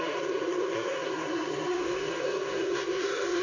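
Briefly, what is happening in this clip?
Steam locomotive's whistle blowing one long, loud blast of several notes at once, wavering briefly in pitch a few times.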